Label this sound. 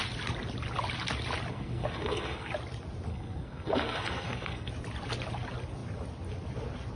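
footsteps in water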